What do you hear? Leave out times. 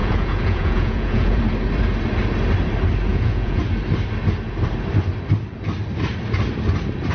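Railroad tank cars of a long freight train rolling past at a grade crossing, a steady heavy rumble with the click of wheels over the rail joints.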